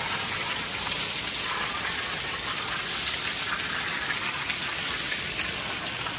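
A steady stream of water gushing from a pipe in the wall of a drained swimming pool and splashing onto the tiled floor.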